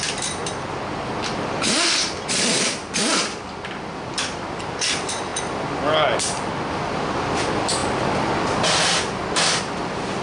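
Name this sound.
ratchet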